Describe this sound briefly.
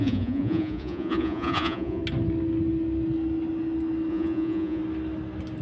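A Translink NI Railways diesel multiple unit passes over the level crossing, its wheels clattering over the crossing.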